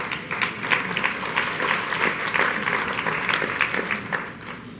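Audience applauding with many hands clapping, dying away about four and a half seconds in.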